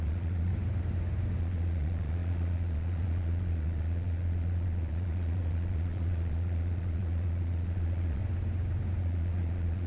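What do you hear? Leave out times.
Robinson R22 helicopter in cruise, heard from inside the cabin.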